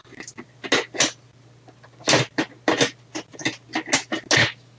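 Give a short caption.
Hard plastic Ninja blender parts (cups, lids, blade assemblies) clicking and knocking against each other and the base as they are picked up and set down, in a quick irregular series, over a faint steady low hum.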